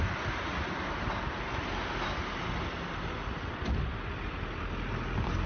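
Car park traffic noise: vehicle engines running nearby over a steady low rumble, with a sharp knock about three and a half seconds in.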